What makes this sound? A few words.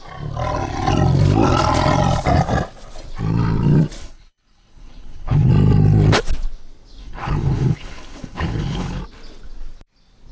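wolf, tiger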